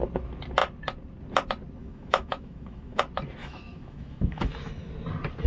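Kubota fuel shut-off solenoid from a Beta Marine 38 diesel, tested on its cables off the engine: its spring-loaded plunger clicks in and out in quick pairs, about four times, as the stop switch is pressed, showing the freed solenoid now works. A few dull knocks follow near the end.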